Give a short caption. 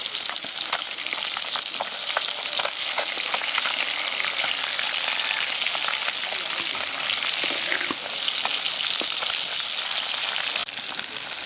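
Whole climbing perch frying in hot oil in an iron karahi.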